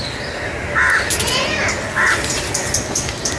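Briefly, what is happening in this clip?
Crows cawing.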